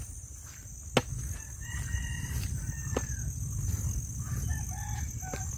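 A faint rooster crowing about one and a half seconds in, with a second, shorter call near the end. Occasional footstep clicks sound over a steady high drone.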